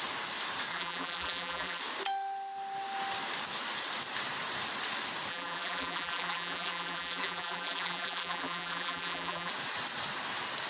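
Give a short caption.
Heavy rain falling steadily on paving and roofs, an even hiss.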